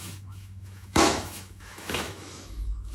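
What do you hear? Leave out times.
Motorcycle protective gear being handled: mesh armour and padding rustling.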